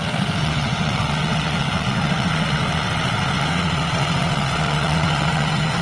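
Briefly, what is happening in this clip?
John Deere 5050 tractor's three-cylinder diesel engine running steadily under load as it drives a rotavator tilling the field.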